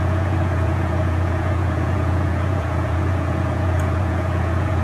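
Steady low hum with an even hiss, unchanging throughout, with one faint click about four seconds in.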